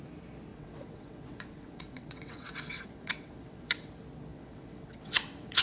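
Metallic clicks of a Colt Match Target .22 LR pistol being handled: a scatter of small clicks, a sharp click about three and a half seconds in, then two louder clacks close together near the end as the slide is pulled back and let go.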